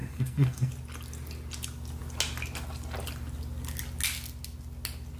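Boiled crab legs cracked and pulled apart by hand in a sauced seafood boil: a few separate sharp shell snaps and wet handling noises over a steady low hum.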